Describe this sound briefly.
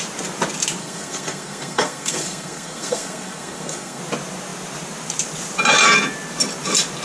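Light clicks and taps of small steel parts and a hand tool being handled on a drill press table.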